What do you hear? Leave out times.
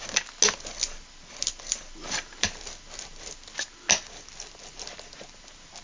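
Hand brayer rolled back and forth over freshly glued paper collage to press down lumps.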